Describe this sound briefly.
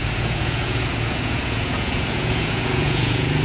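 Heavy-haul truck rig running low and steady as it slowly tows a 126-tonne oversize load past.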